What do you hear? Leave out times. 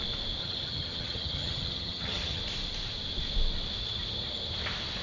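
Steady high-pitched drone of insects trilling in autumn woods.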